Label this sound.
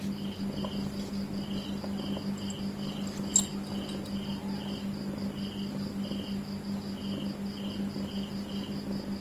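cricket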